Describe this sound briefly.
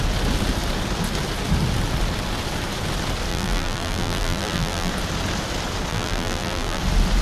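Steady rain falling: a dense, even hiss.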